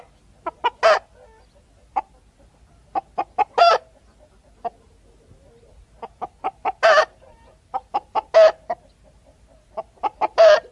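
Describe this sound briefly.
Hens cackling.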